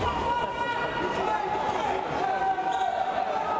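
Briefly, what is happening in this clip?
A handball bouncing on a wooden sports hall floor, with spectators' voices echoing around the hall.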